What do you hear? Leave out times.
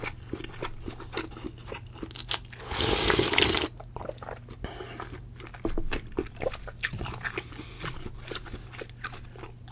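Close-miked chewing and crunching of fried shrimp tempura batter.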